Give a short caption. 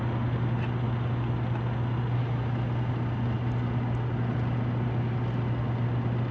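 Steady street ambience: a constant low hum under an even wash of traffic-like noise.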